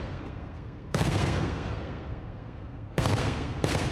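Aerial firework shells bursting: three sharp booms, one about a second in and two close together near the end, each trailing off in a rolling echo.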